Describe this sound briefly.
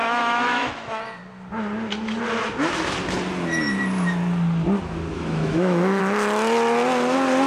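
Rally cars at full throttle through a hairpin: engine notes climbing in repeated sweeps that break off at each lift-off and gear change. Most of it is a Porsche 911 Carrera RS 3.0's air-cooled flat-six.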